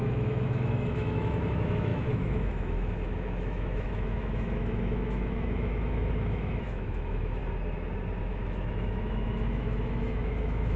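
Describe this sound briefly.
Solaris Urbino 18 IV articulated city bus heard from inside the passenger cabin, its engine running steadily.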